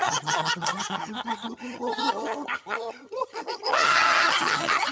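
Several actors laughing theatrically, overlapping in quick, rhythmic ha-ha-ha pulses. A louder, harsher outburst comes about four seconds in.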